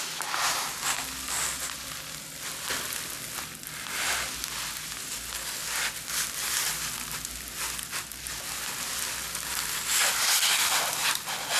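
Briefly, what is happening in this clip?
Intermittent crinkling and rustling of a plastic bag as streusel crumbs are shaken out of it onto the cake, with further rustling handling noises.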